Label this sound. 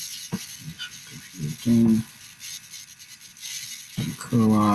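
voice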